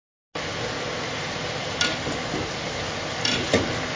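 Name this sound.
deep frying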